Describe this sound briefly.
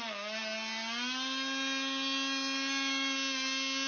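Cox .020 Tee Dee, a tiny two-stroke glow engine, running strongly at high revs with a steady high-pitched whine.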